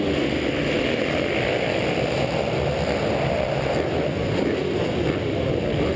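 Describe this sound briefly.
Two-stroke motocross bikes, the rider's own KTM 125 SX among them, running together on the starting line: a loud, steady mass of engine noise.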